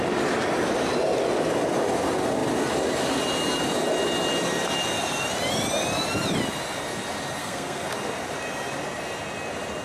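Freight train of autorack cars rolling past on steel rails, the noise dropping away about six and a half seconds in as the last car goes by and recedes. A thin high squeal rises and breaks off just before the drop.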